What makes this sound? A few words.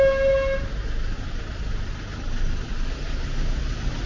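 vehicle horn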